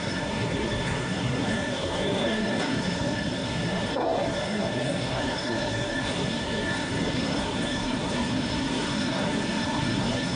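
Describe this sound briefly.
Gym room sound: a steady machine hum and a high whine, with voices talking in the background.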